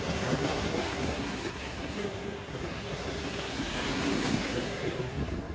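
Small waves breaking and washing up on a sandy shore, the wash swelling and easing in surges, with wind rumbling on the microphone.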